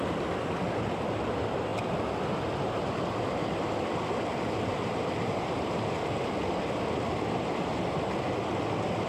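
Mountain river water rushing over rapids, a steady, loud wash.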